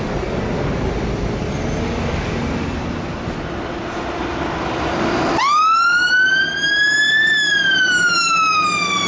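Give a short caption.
Helicopter flying overhead, a steady rotor and engine noise.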